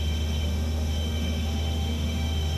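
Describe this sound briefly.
Steady low drone inside a Beechcraft A36 Bonanza's cockpit in flight: the single piston engine and airflow running evenly, with no change in pitch.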